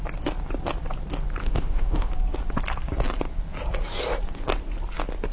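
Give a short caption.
Biting and chewing a frozen ice cream bar with a hard green coating, picked up by a clip-on microphone: a dense run of sharp crunching and crackling clicks, with several louder bites among them.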